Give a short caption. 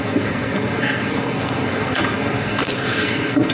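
Scattered clicks and knocks as the new solar-panel top cover is worked and pressed onto a Parmak Solar Pak fence charger's case, which is bent in on one side and resists fitting.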